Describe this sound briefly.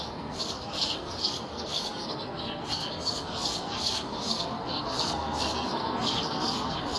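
House sparrow chirping steadily.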